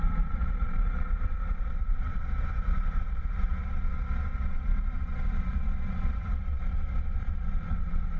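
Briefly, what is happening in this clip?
Honda VFR800 V-Tec's V4 engine running under way, heard from on board the moving motorcycle with a heavy low wind rumble. The engine note shifts in pitch a few times as the revs change.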